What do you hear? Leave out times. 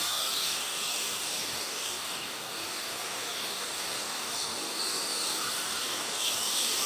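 XK X300 quadcopter's motors and propellers whining in flight, the pitch wavering up and down as the throttle changes, in its fastest speed mode.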